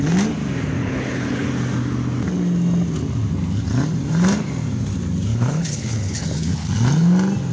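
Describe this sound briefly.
Toyota Cressida with a swapped-in Lexus V8 engine, revved hard again and again in quick rises and falls.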